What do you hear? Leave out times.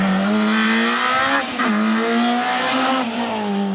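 R5 rally cars driven hard on a tarmac stage: their turbocharged four-cylinder engines rev up, drop at each gear change and climb again, loud and close. Several passes follow one another, each breaking off abruptly into the next.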